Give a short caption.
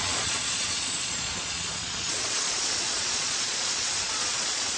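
Longtail boat's turbocharged Isuzu inline-four diesel running at speed, with a low engine hum, a faint high whine rising slightly, and the hiss of wind and water spray.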